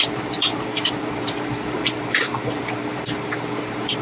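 Eating sounds: irregular soft clicks of chewing and mouth noises, about ten in four seconds, over a faint steady hum.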